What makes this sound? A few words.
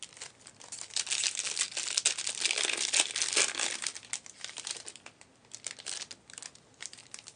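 card pack wrapper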